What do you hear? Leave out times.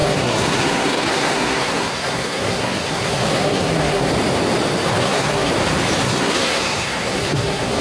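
Ocean surf washing on a shore.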